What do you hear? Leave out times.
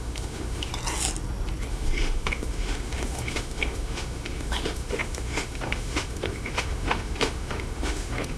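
Close-miked biting and chewing of purple sugar-coated marshmallow candies, a run of small crackly clicks.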